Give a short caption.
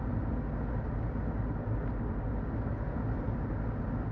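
Mercedes-Benz W124-series car driving on an open road: steady engine and tyre-on-road rumble.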